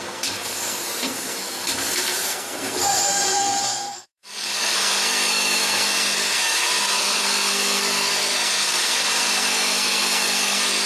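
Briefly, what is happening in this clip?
Citizen Cincom M32 VIII CNC sliding-headstock lathe cutting brass bar, a steady dense machining noise.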